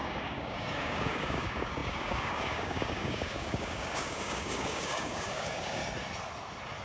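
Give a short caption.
Airliner's engines as the plane passes close by on the runway.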